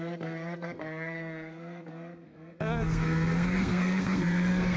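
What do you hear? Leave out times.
Benelli motorcycle with an aftermarket exhaust running hard past the roadside.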